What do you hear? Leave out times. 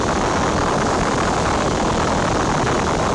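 Cessna 172's piston engine and propeller running at power in flight, heard inside the cabin as a loud, steady drone.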